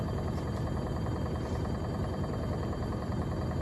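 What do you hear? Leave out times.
Gorenje UseLogic front-loading washing machine on its 1400 rpm spin cycle with a very unbalanced load: a steady, even rumble of the spinning drum, with a few faint ticks over it.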